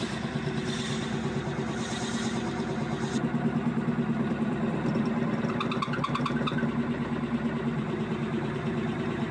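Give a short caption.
Wood lathe running with a steady hum while a drill bit in a hand-held boring bar bores into the spinning green-wood workpiece. The higher cutting noise comes and goes as the bit is fed in and eased off.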